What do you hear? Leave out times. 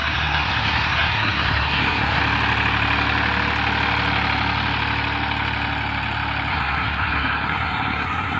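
Massey Ferguson 260 tractor's three-cylinder diesel engine running steadily under load while it pulls an 11-tine cultivator through worked soil.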